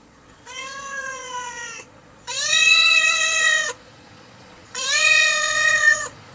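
Domestic cat meowing three times in long, drawn-out calls. Each rises in pitch at the start and then holds, and the first is softer than the other two.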